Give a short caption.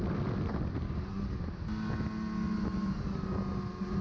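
Yamaha VK 540 snowmobile's two-stroke engine revving up and holding speed under way.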